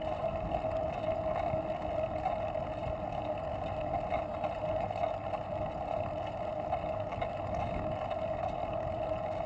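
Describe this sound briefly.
Steady droning rush of riding noise, wind and tyres on asphalt, picked up by a camera mounted on a moving bicycle.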